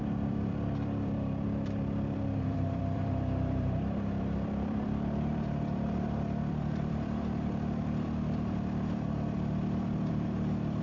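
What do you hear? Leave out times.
Side-by-side UTV engine running under way on a trail.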